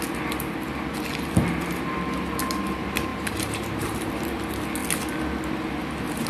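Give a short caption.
Fingers peeling the papery skin off smashed garlic cloves: faint crinkling and scattered small clicks.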